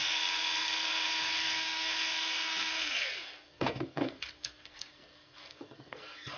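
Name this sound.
cordless drill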